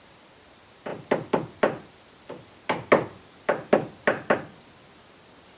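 A small hammer tapping small wooden blocks into place on a timber brace: about eleven sharp knocks in quick runs of two to four, over some three and a half seconds.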